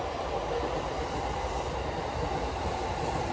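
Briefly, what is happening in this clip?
Electric commuter train running along the station tracks.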